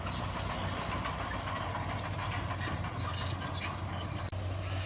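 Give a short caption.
Diesel dump truck engines running with a steady low hum while the raised tipper beds unload soil, the hum breaking off and picking up again several times.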